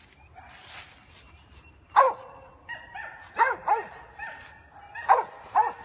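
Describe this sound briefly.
Kemmer feist barking at the foot of a tree in sharp, irregular barks, with high whining between them.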